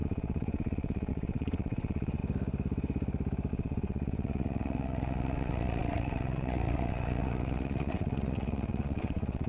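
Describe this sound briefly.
Dirt bike engine heard from the rider's seat while riding over snow-covered ground.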